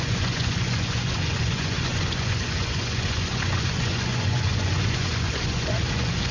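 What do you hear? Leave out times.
Steady hiss of a lawn sprinkler's water spray over a low, even rumble.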